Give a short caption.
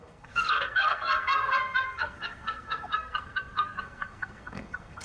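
High-pitched laughter in rapid "ha-ha" pulses.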